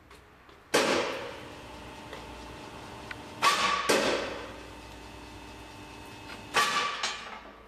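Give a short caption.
Triax PFTX30 combined rebar cutter-bender bending a 14 mm steel bar into a stirrup.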